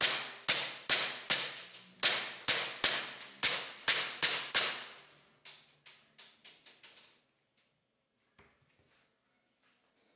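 Taurus PT 24/7 G2 CO2 gas-blowback airsoft pistol fired in quick succession, about a dozen sharp cracks at two to three a second, with the slide cycling back on each shot. The last several shots come noticeably weaker and quieter. A few faint clicks follow about a second later.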